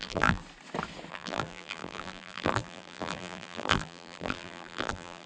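Footsteps crunching on a loose stony trail at a steady walking pace, about two steps a second, mixed with the clicks of trekking poles striking the ground.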